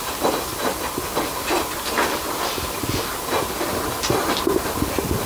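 A cat clambering on a carpeted cat tower: irregular scratches, taps and knocks of its claws and paws on the carpeted posts and platforms, with one sharper knock about two-thirds through.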